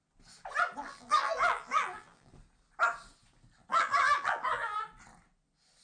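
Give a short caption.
Brussels Griffons play-fighting, barking in four loud bursts.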